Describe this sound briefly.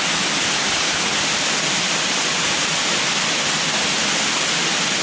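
Mountain stream rushing, a steady even rush of water.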